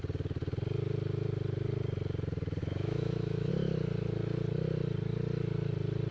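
Dirt bike engine running steadily as it is ridden along a muddy track, with a brief rise and fall in pitch about three and a half seconds in.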